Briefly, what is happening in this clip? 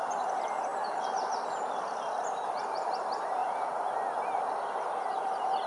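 Small songbirds chirping and singing, with short rapid trills every so often, over a steady rushing background noise.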